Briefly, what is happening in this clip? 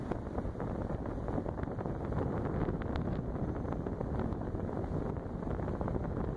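The Alugen 6K-I ST portable evaporative air cooler's fan running steadily, its stream of blown air rushing over the microphone.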